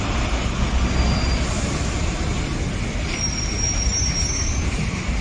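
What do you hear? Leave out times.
Street traffic in a slow queue of cars, vans and lorries, a steady low rumble.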